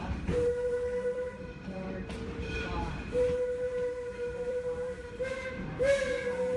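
Steam whistle of Detroit & Lima Northern locomotive No. 7 sounding a series of blasts, long, long, short, long, the pattern of a grade-crossing signal, over the low rumble and clatter of the train rolling along the track.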